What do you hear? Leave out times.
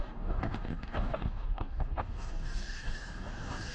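Muffled underwater rumble and gurgling from an action camera held under the sea while snorkeling.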